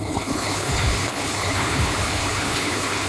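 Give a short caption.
Hot foaming butter and pan juices poured from a frying pan over a seared beef fillet in an aluminium foil tray, sizzling.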